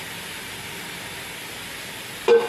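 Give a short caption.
Kitchen faucet running steadily into a sink.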